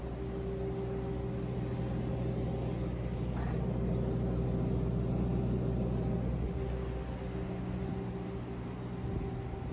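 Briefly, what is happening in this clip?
Diesel engine idling steadily.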